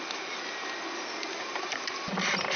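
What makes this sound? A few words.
drill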